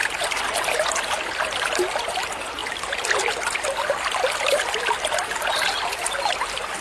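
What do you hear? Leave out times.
Running water of a stream or cascade, trickling and splashing steadily.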